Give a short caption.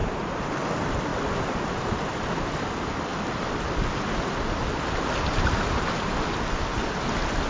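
Steady rush of the South Platte River, running a little high.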